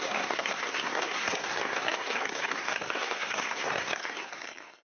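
Audience applauding: dense, steady clapping that fades slightly and cuts off abruptly about four and a half seconds in.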